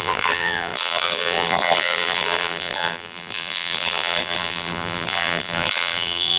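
Clattering and clinking of hard objects, like dishes and cutlery being handled, in a rapid run of sharp knocks and clinks.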